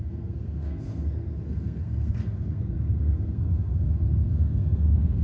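A deep, low rumbling drone that swells steadily louder, with two brief airy whooshes, one about half a second in and one near the middle.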